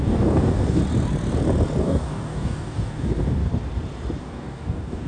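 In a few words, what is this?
traffic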